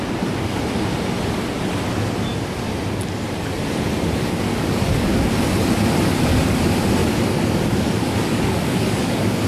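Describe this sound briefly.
Steady rush of wind and choppy open water heard from a ship's deck.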